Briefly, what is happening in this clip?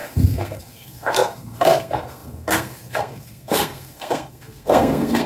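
A series of light knocks and clatters, about eight of them at irregular intervals, from things being handled and set down in a kitchen.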